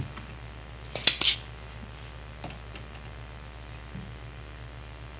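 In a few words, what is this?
desoldering pump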